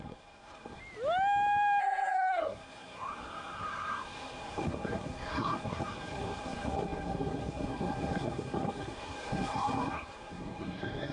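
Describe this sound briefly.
Ocean surf washing in the shallows, with wind on the microphone.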